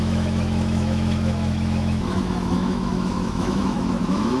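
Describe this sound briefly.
Off-road race vehicle engines idling and revving as the cars move past, with a person talking loudly over them for much of the time.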